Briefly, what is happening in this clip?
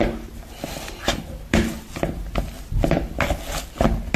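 Metal wire potato masher pressing into soft boiled potatoes in a bowl.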